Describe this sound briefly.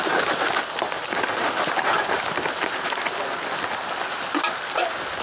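Rain pattering, with scattered single sharp ticks of drops.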